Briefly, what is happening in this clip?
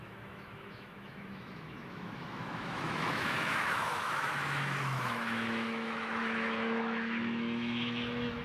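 Cars passing at speed on a racetrack. An engine note falls away as one car drives off.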